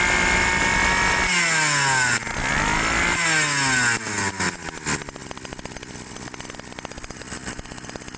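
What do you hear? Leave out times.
Kawasaki TG18 two-stroke brush-cutter engine, freshly pull-started with a new two-needle carburettor, running with no load.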